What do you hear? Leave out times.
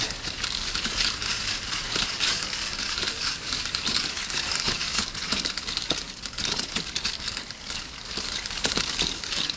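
Bicycle rolling over brick paving: a steady rumble from the tyres with many small rattles and clicks from the bike.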